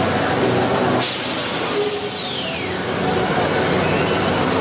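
Ride's water-fountain jets spraying, with a sudden loud hiss about a second in and a whistle that falls in pitch over the next two seconds.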